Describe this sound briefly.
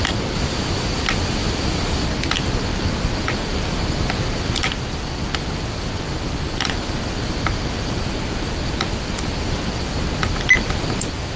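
Key presses on the keypad of a Gakken GMC-4 4-bit microcomputer kit make about fifteen short, sharp clicks, spaced irregularly, over a steady faint hiss.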